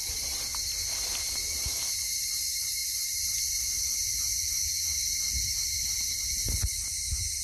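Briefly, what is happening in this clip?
A steady outdoor chorus of insects trilling, several high continuous tones layered together, over a low rumble.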